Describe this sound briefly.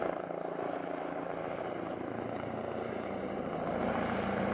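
Airbus Helicopters H135 air ambulance approaching.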